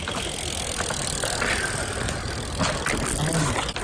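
BMX bike rolling on skatepark concrete: a steady low rumble with a few scattered sharp knocks and rattles.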